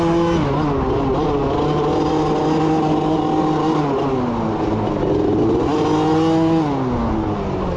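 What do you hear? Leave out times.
Youth dirt bike engine, heard close up from on the bike, revving up and down as the rider works the throttle and gears along a trail. Its pitch climbs, holds.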